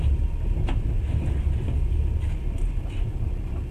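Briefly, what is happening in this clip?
Train running along the track, heard from inside the carriage: a steady low rumble of wheels on rails, with a faint steady hum and scattered light clicks and rattles.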